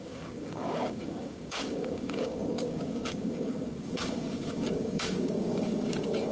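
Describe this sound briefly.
A metal shovel working loose soil on an earth mound.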